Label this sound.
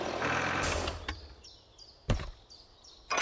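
toy tractor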